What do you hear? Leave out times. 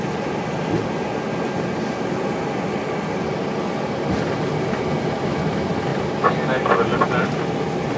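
Steady cockpit noise of an airliner taxiing after landing: engines at taxi power and airflow make a constant hum. Faint voices come and go over it.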